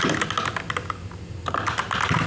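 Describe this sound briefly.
Typing on a computer keyboard: rapid key clicks in three quick bursts separated by short pauses.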